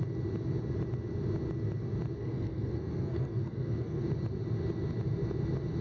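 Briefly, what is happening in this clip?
Jet airliner's engines and rumble heard from inside the cabin as it rolls along the runway. The sound is a loud, steady drone with a steady hum and does not change.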